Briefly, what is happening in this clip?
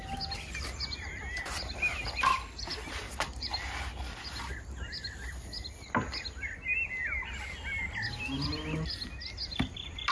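Small birds chirping continuously in the background, with a few sharp knocks scattered through, outdoors with a low steady rumble of ambient noise.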